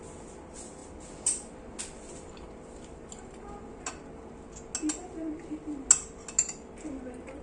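Cutlery and dishes clinking during a meal: a handful of scattered sharp clinks, the loudest about five and a half seconds in, with faint low voices between.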